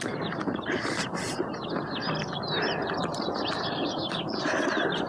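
Small birds chirping in quick, short calls over a steady faint background hiss.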